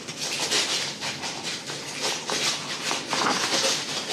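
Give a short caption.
Pages of a paperback colouring book being turned and smoothed flat by hand: soft, irregular paper rustles and brushes.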